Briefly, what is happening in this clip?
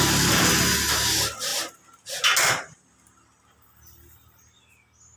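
Cordless drill driving a screw up through a ceiling panel.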